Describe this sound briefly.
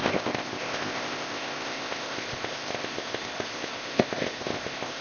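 Monsoon rain falling on garden foliage.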